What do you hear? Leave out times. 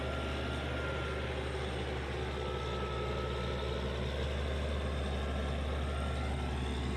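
Caterpillar D6G bulldozer's six-cylinder diesel engine running steadily under load while the blade pushes a heap of wet soil. A faint high whine comes and goes above the engine.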